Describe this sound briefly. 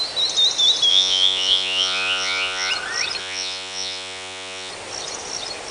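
Several birds singing over a steady background hiss: rapid high trills repeat through most of it, and a run of notes falling in pitch.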